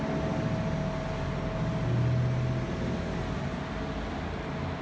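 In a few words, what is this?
clock bell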